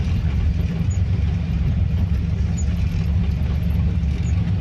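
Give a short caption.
Inside the cabin of an air-cooled VW Kombi driving in heavy rain: the flat-four engine's steady low drone under the hiss of rain and wet road.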